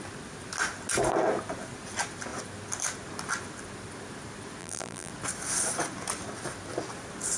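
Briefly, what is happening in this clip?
Paper model wall sections and tape being handled on a tabletop: scattered light rustles, taps and crinkles.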